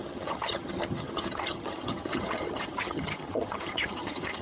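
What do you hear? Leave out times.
Close-miked eating of a soy-sauce fried chicken drumstick: irregular crunching bites into the crisp skin and chewing, with many small crackles and clicks.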